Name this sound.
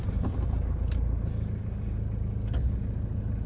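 diesel engine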